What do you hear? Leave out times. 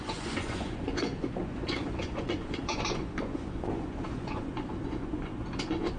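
Small metallic clicks and clinks of brass nuts and fittings being handled and threaded by hand into the top of a brass ship light.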